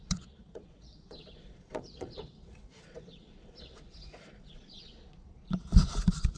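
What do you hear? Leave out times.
Pliers working a metal clip off a steering rack gaiter.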